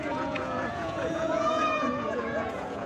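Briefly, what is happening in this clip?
Women talking, several voices overlapping.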